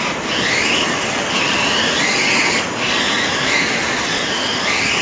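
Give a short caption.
Micro 1/24-scale electric RC rally car driving on concrete: its small electric motor and gears whine, rising and falling in pitch as the throttle is worked, with tyre scrub. The sound breaks off briefly a few times.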